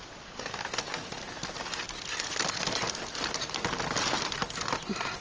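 Dense rustling and crackling with many small sharp clicks. It starts about half a second in and thins out near the end.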